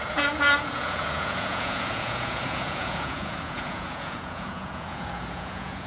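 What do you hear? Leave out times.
Heavy diesel semi trucks, a Kenworth and a long-hood Peterbilt among them, accelerating past one after another, their engine note climbing and dropping back several times as they shift up through the gears.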